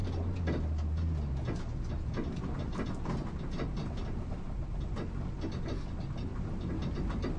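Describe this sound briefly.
Supercharged R53 Mini Cooper S engine, heard from inside the stripped cabin, running at changing revs over a loose dirt course, with grit and stones crackling against the body.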